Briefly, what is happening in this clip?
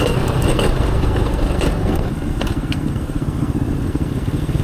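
Aveta Ranger Max motorcycle engine running at a steady pitch.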